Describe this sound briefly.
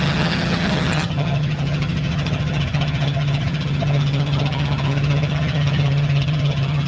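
Turbocharged pulling-tractor engine of a red International Harvester at full throttle hauling a pulling sled. Its note wavers up and down as the tractor hops, and a whine climbs in pitch.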